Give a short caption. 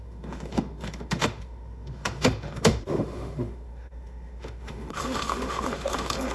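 Keurig single-serve coffee maker: a few clicks and knocks as it is operated.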